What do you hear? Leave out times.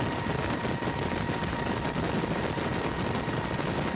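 Helicopter turbine and rotor noise: a steady rushing sound with high, steady whining tones.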